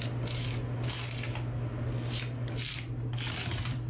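A small hand tool scraping grout into the joints of a mosaic tile backsplash, in a series of short scraping strokes about one or two a second, over a steady low hum.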